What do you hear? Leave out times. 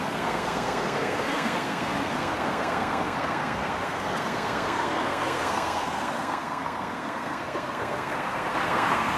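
Heavy-haul convoy passing close: tractor units pulling multi-axle low-loader trailers.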